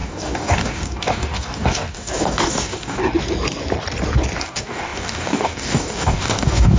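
Footsteps on a dirt trail strewn with forest litter, an irregular run of soft thuds and crunches about twice a second, with a heavier thud near the end.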